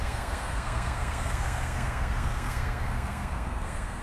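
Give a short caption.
Distant jet aircraft noise at the airport with wind on the microphone.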